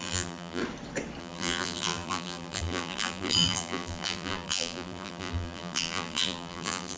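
Close-miked eating sounds: chewing and wet mouth clicks, with metal chopsticks clicking against the side dishes. The sharpest clink comes about three seconds in.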